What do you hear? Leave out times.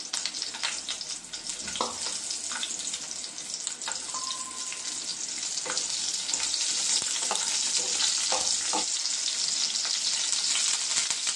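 Small sambar onions sizzling and frying in hot oil in a non-stick kadai, with a spoon clinking and scraping against the pan now and then as they are stirred.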